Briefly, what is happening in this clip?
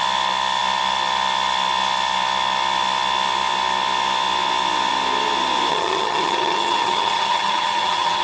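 Compressed-air spray-finishing setup running.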